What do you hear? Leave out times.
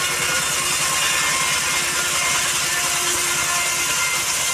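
Homemade band sawmill running, its blade slicing a plank of johar (kayu hitam) wood as it is fed along the table.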